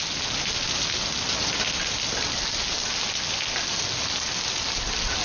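Heavy rain pouring down onto gravel and pavement: a steady, even hiss of splashing drops.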